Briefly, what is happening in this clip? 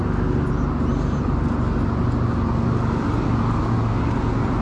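Steady rush of ocean surf on a sandy beach with a heavy low rumble and no breaks.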